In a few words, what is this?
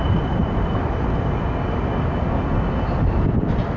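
wind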